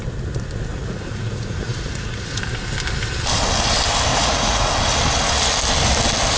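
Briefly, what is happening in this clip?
Wood campfire crackling.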